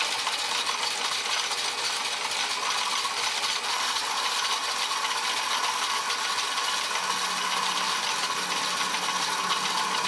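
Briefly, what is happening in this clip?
Small metal lathe running steadily at low speed while a round-nose boring bar takes a light cut inside a steam engine cylinder, the carriage fed in by hand.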